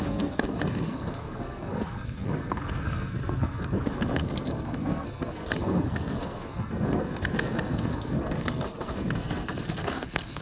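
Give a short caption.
Mountain bike running fast down a dirt trail: tyres rumbling over the ground, with frequent rattles and knocks from the bike over bumps and roots, under heavy wind noise on the microphone.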